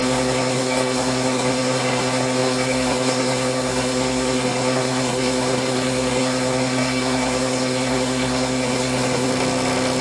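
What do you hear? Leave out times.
Horizontal slot-mortising machine's electric motor running with a steady hum while its bit bores a slot in the edge of a wooden door stile.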